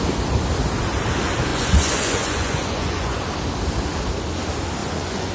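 Rough sea water churning and rushing, with wind buffeting the microphone in gusts. A short thump comes about one and a half seconds in, with a brief swell of hiss.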